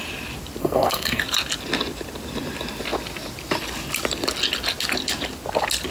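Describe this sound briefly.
Close-up chewing and biting of lemon and lime wedges with the seeds left in: irregular wet smacks and small crunches.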